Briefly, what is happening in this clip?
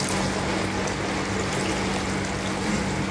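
Pomegranate juice poured from a glass into a pot of simmering chicken soup, a steady liquid splashing and trickling, over a steady low hum.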